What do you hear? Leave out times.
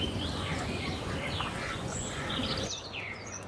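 Several birds chirping and calling in short, quick notes over a steady background hiss and low hum.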